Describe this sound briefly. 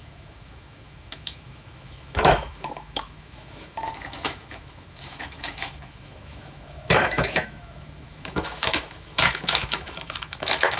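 Tableware and food packaging handled on a table: clinks and knocks of a glass cup, saucer, spoon and wooden plate, and crinkling of a plastic food pack.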